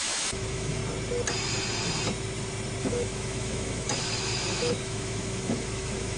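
A brief burst of TV static hiss, then intensive-care room sounds: a steady electrical hum, short beeps from patient monitors, and a machine that clicks and hisses about every two and a half seconds.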